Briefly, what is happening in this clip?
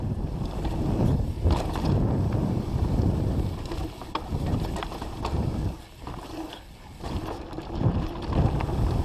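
Mountain bike running down a dirt singletrack: tyres rumbling over the ground, with the bike's chain and frame rattling and knocking over bumps.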